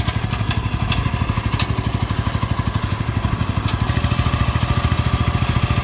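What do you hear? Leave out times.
Small Honda stationary engine on a homemade pontoon water bike running steadily with a fast, even chug.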